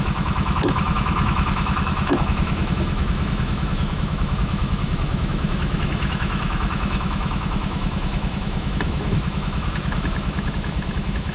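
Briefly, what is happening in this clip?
A low, steady, engine-like rumble, like an idling motor.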